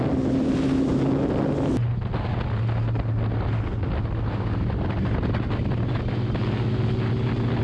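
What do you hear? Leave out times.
Suzuki Hayabusa's inline-four engine under way, its note sinking slowly.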